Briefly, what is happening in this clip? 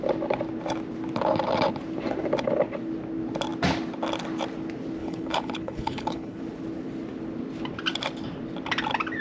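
Budgerigars nibbling and scratching with their beaks: an irregular run of small crunches and clicks.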